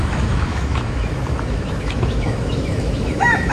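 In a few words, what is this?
rooster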